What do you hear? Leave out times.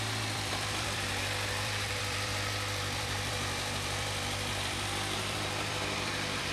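Kawasaki Versys 1000's inline-four engine idling steadily.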